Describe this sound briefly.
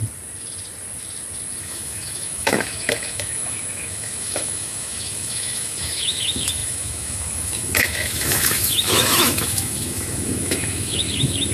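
Swamp-side insects.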